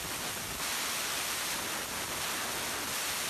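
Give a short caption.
Fiber laser tube-cutting machine running as it cuts and turns square steel tubing: a loud, steady rushing hiss with no clear tone.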